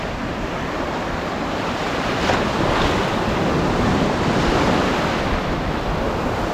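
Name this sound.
ocean waves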